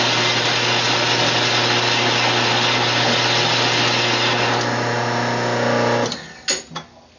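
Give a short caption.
Atlas/Craftsman 12-inch metal lathe running with a steady motor hum while the compound rest feeds the tool through a taper cut.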